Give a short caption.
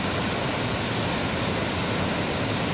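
Minoh Falls, a tall waterfall, plunging into its pool: a steady, even rush of falling water with no change in strength.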